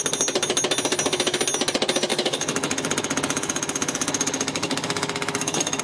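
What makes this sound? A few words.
hydraulic breaker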